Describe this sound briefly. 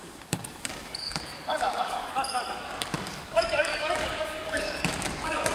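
Indoor futsal play on a hardwood sports-hall floor: sharp thuds of the ball being kicked and bouncing, short high squeaks, and players calling out, all echoing in the large hall.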